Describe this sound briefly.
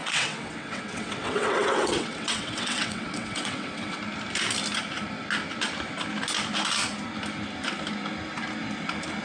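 Plumbing parts and tools being handled and put away: irregular clicks, clatters and knocks.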